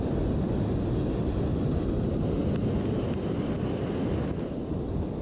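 Surf breaking and washing over rocks in a steady rushing noise, with wind buffeting the microphone.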